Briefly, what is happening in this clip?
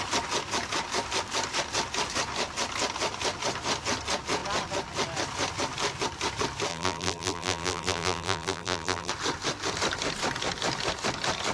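Flywheel blade of a fodder chaff cutter (toka) being filed by hand, a rasping scrape repeated stroke after stroke.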